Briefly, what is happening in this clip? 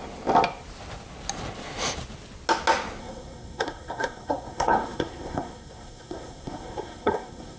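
A 4 mm Allen key turning out the windscreen bolts on a Yamaha Ténéré 700: small scattered clicks, light metal-and-plastic knocks and scraping as the key seats and the bolts come loose.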